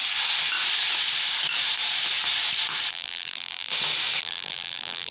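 Green peas frying in hot oil with cumin, mustard and sesame seeds in a metal kadhai, giving a steady sizzle. A perforated metal ladle scrapes and clicks against the pan as the peas are stirred.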